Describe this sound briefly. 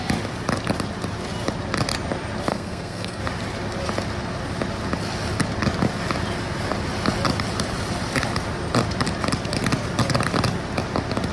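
Fully involved wood-frame house fire crackling.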